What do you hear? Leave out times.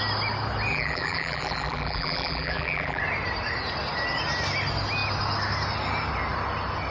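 Many small birds chirping and singing in short, repeated phrases over the steady rush of a waterfall.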